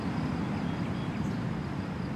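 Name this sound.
wind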